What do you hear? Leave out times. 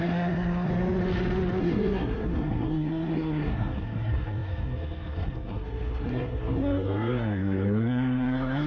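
A 125cc two-stroke Husqvarna dirt bike engine running under the rider.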